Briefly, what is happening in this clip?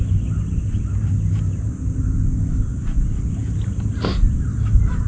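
Outdoor lake ambience.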